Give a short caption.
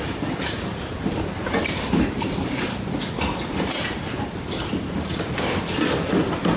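Close-up eating sounds of dal bhat being eaten.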